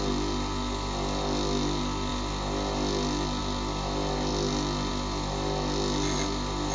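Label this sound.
bench grinder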